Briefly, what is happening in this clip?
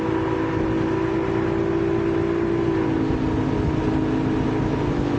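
Towboat engine accelerating hard.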